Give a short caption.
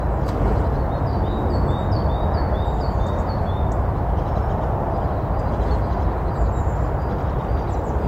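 Rural pasture ambience.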